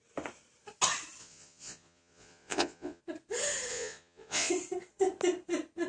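Domestic cat hacking and gagging: a run of short coughing sounds that comes about four a second through the second half.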